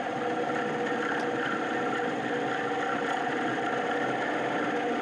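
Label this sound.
wood lathe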